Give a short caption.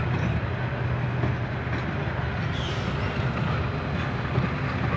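The passenger coaches of a Bangladesh Railway commuter train roll past on the track, a steady running noise of wheels on rails.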